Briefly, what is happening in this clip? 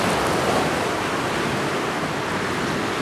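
Lake Superior waves washing and breaking against a rocky shore: a steady rush of surf that gently swells and eases.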